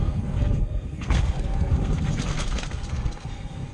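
Mountain bike descending a trail, heard from a camera on the bike: low rumble of tyres and wind on the microphone, then about a second in a sudden burst of rattling and clatter from the bike over rough ground that lasts about two seconds.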